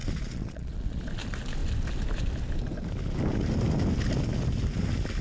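Wind buffeting a mountain biker's microphone, a dense low rumble that swells about halfway through, with the bike's tyres rolling over a loose dirt trail and small rattling clicks throughout.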